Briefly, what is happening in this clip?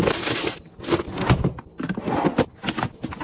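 Clear plastic refrigerator storage bins, drawers and bottles being handled and set onto shelves: a dense, uneven run of plastic clicks, taps and knocks.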